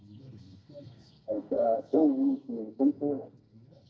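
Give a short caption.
A voice in short phrases with pauses between, and faint, continual bird chirping behind it.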